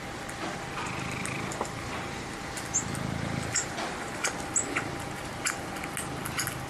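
Domestic cat purring close by, with scattered sharp clicks and a few brief high chirps over it.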